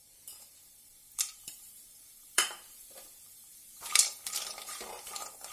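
Lentil dumplings (bori) frying in mustard oil in a non-stick wok: a faint sizzle with a few isolated sharp clicks. From about four seconds in, a spatula stirs them with a run of knocks and scrapes against the pan.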